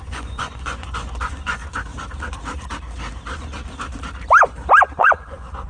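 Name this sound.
dog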